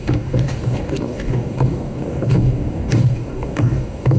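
Small waves slapping against a plastic sit-on-top kayak hull in irregular low thumps, about one every half second to second, each with a short splashy crack, over a light rumble of wind.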